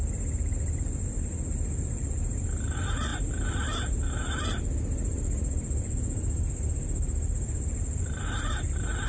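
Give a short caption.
Outdoor ambience with a steady high insect-like drone over a low rumble.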